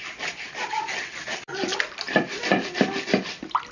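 Climbing perch being scaled by hand-rubbing them against a wet, rough concrete floor: repeated gritty scraping strokes.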